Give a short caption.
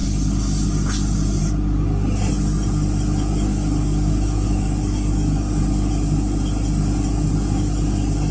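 Arctic L800TA front-loading washing machine running mid-wash with water and suds in the drum.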